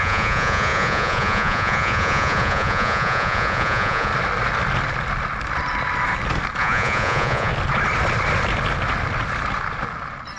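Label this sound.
RC car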